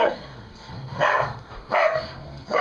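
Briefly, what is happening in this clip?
Australian Cattle Dog mix (blue heeler) barking in about six drawn-out, wavering calls, the first a long falling one. She is guarding her new Nylabone from the other dogs.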